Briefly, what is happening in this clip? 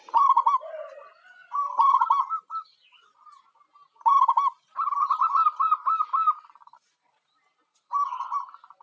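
Zebra dove (perkutut) cooing.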